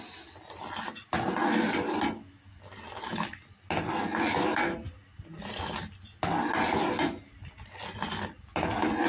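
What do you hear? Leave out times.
Steel ladle repeatedly scooping Kashmiri pink tea out of a metal saucepan and pouring it back in from a height to beat and aerate it, the step that brings out the pink colour.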